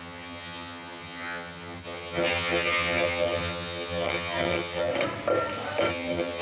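Ginger-garlic paste sizzling in hot oil in an aluminium pot, stirred with a wooden spatula. The sizzle grows louder about two seconds in, and the spatula knocks and scrapes against the pot several times.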